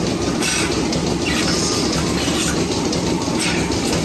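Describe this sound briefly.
Milking parlour machinery running with a steady drone and hiss from the vacuum and milking system.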